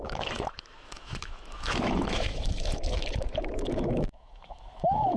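Wave-pool water churning and sloshing around an action camera as it dips in and out of the water, with muffled gurgling while it is under. It goes briefly quiet twice, and near the end a single high tone rises in and holds.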